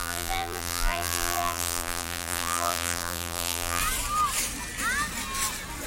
Berlin Tempelhofer Feld - kinderfest with kites
Berlin, Tempelhofer Feld, about 50 kids and their parents gathering, dozens of kites in the air
(SD702, DPA4060)